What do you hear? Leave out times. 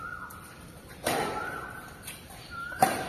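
Badminton rackets striking a shuttlecock in a rally: three sharp smacks.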